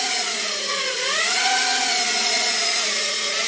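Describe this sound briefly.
Walkera Rodeo 110 quadcopter's brushless motors and propellers whining steadily as it hovers, the pitch wavering up and down as the throttle is corrected, with a few sharp dips and recoveries.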